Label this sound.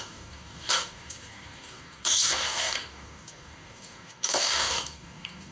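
spoon stirring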